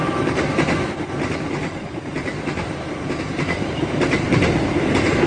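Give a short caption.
CC206 diesel locomotive's horn sounding one long continuous blast.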